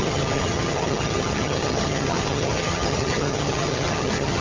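Steady low electrical-sounding hum with an even hiss and a faint thin high tone, unchanging throughout: background room tone with no distinct events.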